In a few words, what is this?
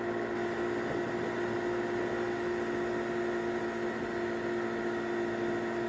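scooter engine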